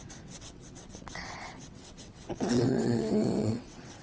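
Felt-tip marker scribbling on a paper worksheet in short scratchy strokes. About two and a half seconds in comes a louder, steady, pitched vocal sound lasting about a second, like a hum or groan, that the material does not tie to a source.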